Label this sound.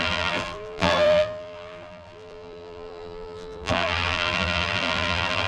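engine starter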